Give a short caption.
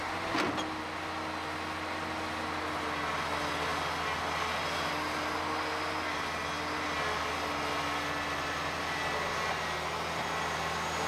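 Diesel engine of a large Hitachi crawler excavator running at a steady speed as it digs and swings.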